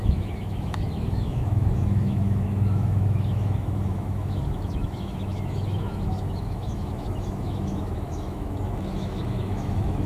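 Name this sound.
helicopter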